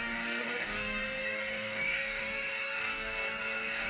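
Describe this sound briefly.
Superbike engine at full race pace heard onboard, with a steady rush of wind.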